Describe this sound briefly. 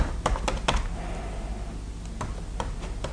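A cloth French-polishing rubber dabbed and pressed onto paper on a bench to squeeze out excess polish.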